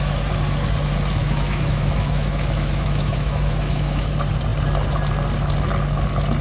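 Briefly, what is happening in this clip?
Water poured from a small saucepan into a pot of browned lamb, running in a steady stream onto the hot meat, over a steady low hum.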